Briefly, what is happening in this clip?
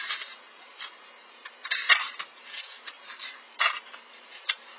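Small pieces of fossilized stingray mouth parts clicking and clattering on a plastic tray as they are dropped and shuffled by hand. The clicks are irregular and sharp.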